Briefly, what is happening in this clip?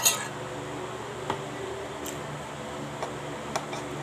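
Metal spoon and fork clinking and scraping against a plate while eating rice, about a dozen sharp clinks at irregular intervals, each with a brief ring. A low steady hum runs underneath.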